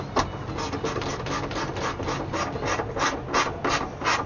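Hand ratchet with a 10 mm socket clicking in short, even strokes, about three a second, as it runs in mounting bolts.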